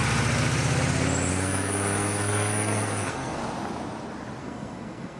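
Old diesel Suburban with a DIY free-flowing muffler on its 4-inch straight-through exhaust driving past and accelerating. The engine note rises in pitch with a thin high whistle over it, then falls off about three seconds in and fades away as the truck leaves.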